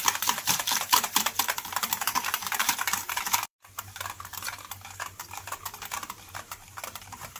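Yogurt being beaten in a bowl with sugar and spices: fast, irregular clicking and tapping of the utensil against the bowl. The sound cuts out abruptly about three and a half seconds in, and softer clicking carries on after.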